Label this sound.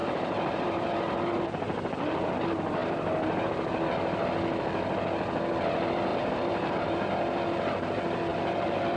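engine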